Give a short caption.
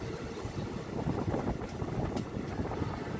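Train running along the track, heard from aboard.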